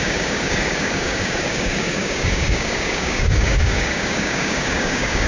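Waterfall rushing as a steady hiss of falling water, with low gusts of wind buffeting the microphone about three seconds in and again near the end.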